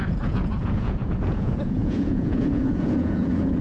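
Wind rushing over the microphone of a rider on a moving Bolliger & Mabillard dive coaster, with the low, steady rumble of the train running along the steel track.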